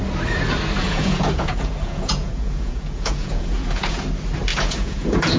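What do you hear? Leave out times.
Small passenger elevator running with a low hum.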